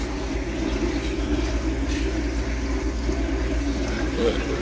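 Steady low hum and hiss of room background noise, with no distinct sound standing out.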